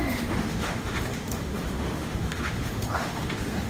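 Footsteps of several people walking on a hard corridor floor: faint, irregular clacks of shoes and sandals over a low rumble.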